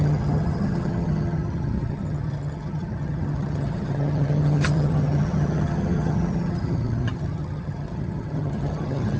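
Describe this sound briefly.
Diesel engine of a Peterbilt 379 semi truck heard from inside the cab, pulling through the gears as the truck gets under way, its pitch climbing and dropping away with each upshift.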